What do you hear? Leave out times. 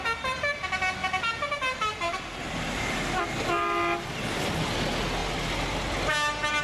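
Trucks' multi-tone air horns sounding again and again.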